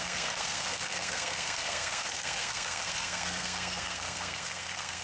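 Small stream of water trickling and splashing steadily over rocks, with a low steady hum underneath. It eases slightly quieter near the end.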